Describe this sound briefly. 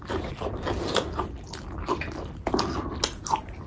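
Close-up eating sounds: noodles being chewed and slurped, with many short wet clicks and smacks from the mouth.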